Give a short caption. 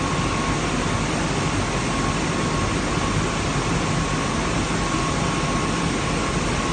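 Glass washing machine for curved mirror glass running: a steady, even rush of noise from its rotating brushes, high-pressure spray bars and air-knife dryer blowers, with a faint steady whine above it.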